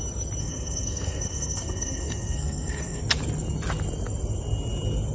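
Footsteps of a person walking on a paved path, light regular steps at about two a second.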